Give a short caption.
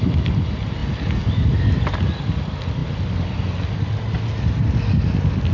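Wind buffeting the microphone of a camera on a moving bicycle: an uneven low rumble, with a few faint ticks.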